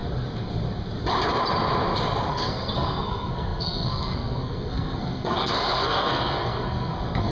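Racquetball rally in an enclosed court: a string of sharp smacks of the ball off racquets and walls, ringing in the reverberant court, with two louder stretches about a second and a half and five and a half seconds in. Short sneaker squeaks on the hardwood floor come between the hits, over a steady low hum.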